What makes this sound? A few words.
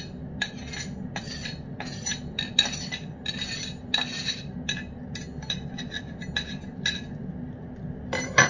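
cutlery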